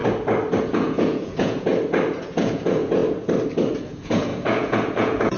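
Silkworm caterpillars chewing cassava leaves: crisp crunching bites, about four a second, slightly uneven.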